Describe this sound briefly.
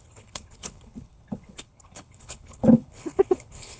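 Irregular sharp clicks and taps of a wire-mesh shrimp trap being handled on wooden boards.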